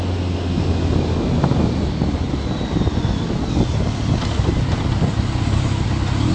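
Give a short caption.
BMW K1300S motorcycle's inline-four engine slowing for a junction.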